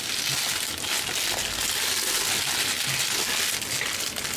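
Thin polythene bag crinkling and crackling as hands press it flat over a load of whole green chilies and fold its open end over, loudest about two seconds in.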